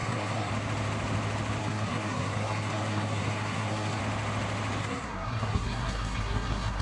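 1957 Ford Thunderbird's V8 idling steadily through its rear exhaust. A little over four and a half seconds in, the note changes and turns lower and rougher.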